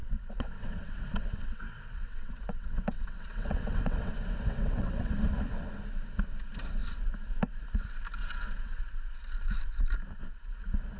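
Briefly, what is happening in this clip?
Wind buffeting the microphone with a steady low rumble, with scattered clicks and rustles throughout.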